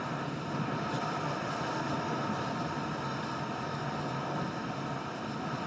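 Car driving, its tyre and engine noise heard from inside the cabin as a steady rushing sound.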